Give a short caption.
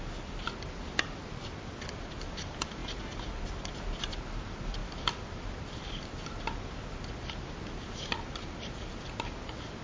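Pickleball paddles hitting a hard plastic ball, with the ball bouncing on the court.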